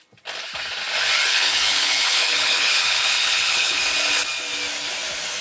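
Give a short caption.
Diamond core drill boring into the wall.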